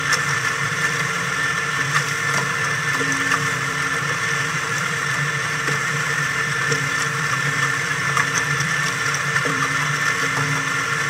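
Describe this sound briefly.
A boat's motor running steadily as it cruises at low speed.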